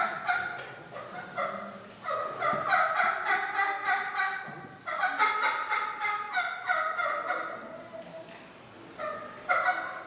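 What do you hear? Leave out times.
A turkey call worked in a calling contest, imitating a wild turkey: about eight bursts of rapid, repeated notes with short pauses between them.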